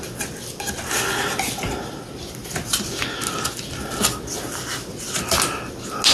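Mostly near silence with faint sticky clicks and crackles from slime being pressed and sealed around a plastic straw, the loudest a sharp click a little after five and a half seconds in.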